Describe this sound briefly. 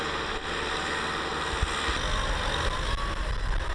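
Kubota M6040SU tractor's diesel engine running steadily under load while pulling a disc plough through the soil, its pitch wavering slightly.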